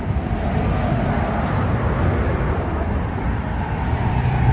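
Airbus A320neo's CFM LEAP-1A jet engines running as the airliner rolls out down the runway after touchdown: a steady rushing noise with a faint whine.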